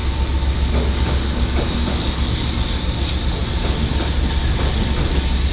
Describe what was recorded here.
walking in the Station, From the station hall, To the station platform, Footsteps